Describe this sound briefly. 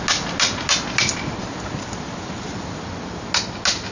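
Hammer striking a chisel into a log.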